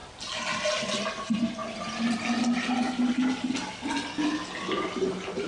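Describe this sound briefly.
Potassium hydroxide electrolyte poured from a plastic jug into the clear tube of a homemade HHO hydrogen generator. A few knocks come first.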